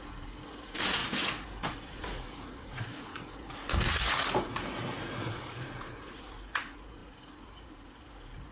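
Kitchenware handled on a tabletop: short clatters and knocks of a plastic container and a plate, loudest in a cluster about four seconds in, with one sharp click near the seven-second mark.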